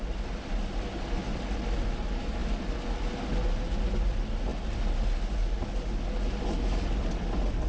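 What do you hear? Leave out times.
Car driving, heard from inside the vehicle: a steady low rumble of engine and road noise, with a faint engine hum that slowly rises and falls.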